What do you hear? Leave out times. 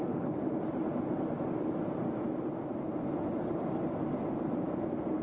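Steady cabin noise inside a Boeing 737 at cruise, heard from a window seat beside the wing: an even rush of airflow and engine sound through the fuselage.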